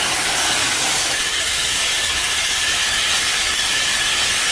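Motorcycle engine running loud and steady close by, with a hissy, noisy edge; the sound cuts off suddenly near the end.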